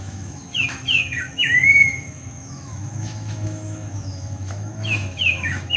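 A songbird singing the same short phrase twice, about four seconds apart: a few quick falling chirps followed by a longer slurred whistle.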